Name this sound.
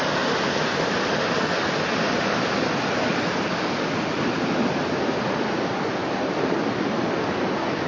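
dam spillway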